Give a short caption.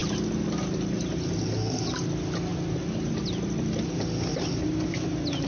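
A boat engine drones steadily.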